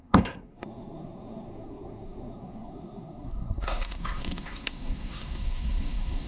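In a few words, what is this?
knife chopping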